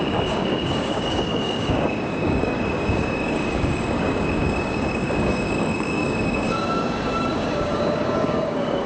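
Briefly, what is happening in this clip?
City street ambience.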